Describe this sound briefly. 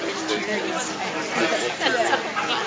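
Indistinct chatter of several people talking at once, with the echo of a large indoor hall.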